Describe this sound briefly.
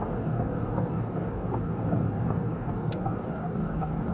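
Cabin noise of a moving car.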